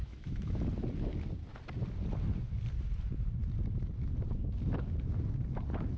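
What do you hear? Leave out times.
Heavy wind buffeting the microphone of a camera moving downhill on skis: a dense, low rumbling noise that swells and drops briefly a few times.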